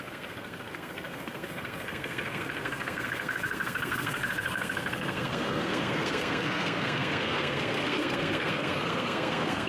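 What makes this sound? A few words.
miniature train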